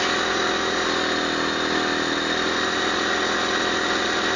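Air compressor running steadily while a trailer tire is filled through the air hose, with an even hiss of air.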